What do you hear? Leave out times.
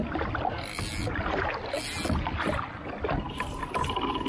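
Water lapping at a kayak hull, with irregular clicks and knocks from a fishing rod and reel being handled.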